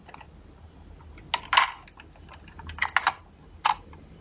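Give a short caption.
Sharp clicks and snaps of a miniature toy ambulance van's doors being opened and shut by hand.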